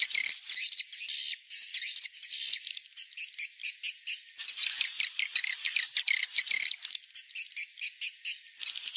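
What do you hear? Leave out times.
Swiftlet-calling lure recording of edible-nest swiftlets, mixed from roosting sounds and played to draw swiftlets into a bird house. It opens with a run of sharp clicks.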